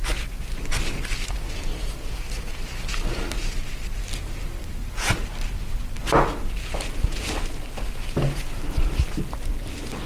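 Irregular soft taps and rustles of a crumpled rag dabbed onto damp watercolour paper to lift paint, with one sharper knock about six and a half seconds in.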